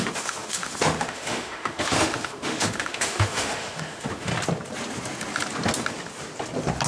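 Footsteps crunching and scraping over debris on a hard floor, an irregular run of short clicks and knocks.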